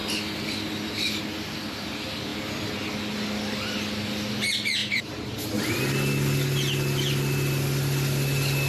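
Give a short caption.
Pet parrots chirping and calling over a steady hiss.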